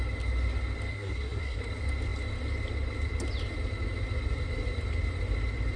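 LGB G-scale model train running past on garden track: a steady motor hum with a few held tones over a low rumble. A short high chirp sounds about halfway through.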